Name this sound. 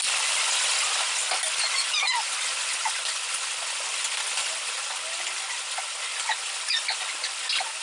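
trowel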